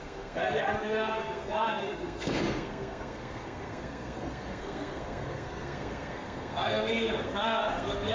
:jaramanah: :street vendor I: - two
Syria, 16 October 2008